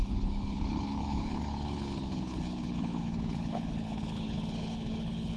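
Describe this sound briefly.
An engine droning steadily.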